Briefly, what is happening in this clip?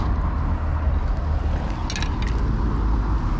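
Steady low rumble of distant road traffic.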